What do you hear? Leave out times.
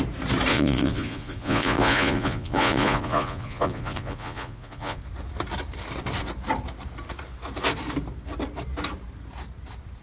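Sheet metal of an air handler's electric heat kit being handled and fitted into the cabinet by hand: scraping and rubbing of metal on metal with sharp knocks and clicks, in two busy spells with a quieter stretch between.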